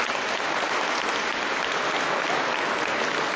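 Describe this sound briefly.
Applause from a hall audience.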